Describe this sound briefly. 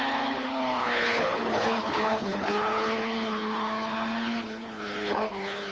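Rally car engines revving hard under acceleration, the pitch climbing through each gear and dropping at each shift, over and over as the cars drive past one after another.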